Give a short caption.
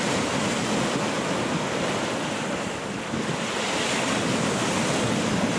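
Baltic Sea waves breaking and washing over shoreline rocks in a continuous surging wash, with wind buffeting the camcorder's built-in microphone.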